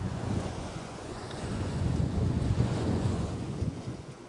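Wind buffeting the microphone in gusts over the sea washing against the shore rocks; the gusts ease near the end.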